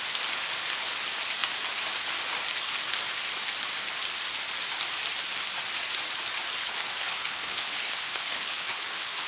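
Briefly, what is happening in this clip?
Steady rain.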